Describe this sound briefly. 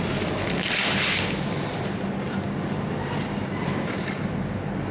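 Monitor stand parts and packaging being handled.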